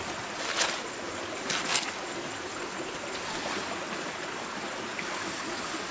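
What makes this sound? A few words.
river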